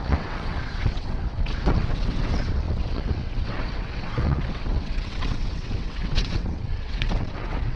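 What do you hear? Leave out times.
Wind buffeting the camera microphone as a Yeti SB150 mountain bike descends a dry dirt trail at speed. Under it, the tyres run on loose dirt, with frequent clatters and knocks from the bike over bumps.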